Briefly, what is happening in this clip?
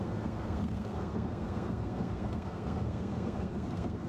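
Steady road noise inside a 2011 VW Tiguan SEL 4Motion cruising at highway speed: an even tyre rumble and cabin hum from its 18-inch wheels on concrete pavement, with no sudden events.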